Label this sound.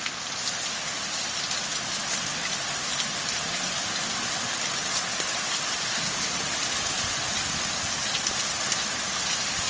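rain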